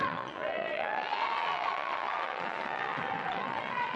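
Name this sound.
basketball game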